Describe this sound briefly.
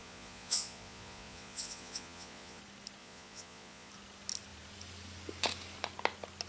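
Small two-blade folding penknife with a ring key.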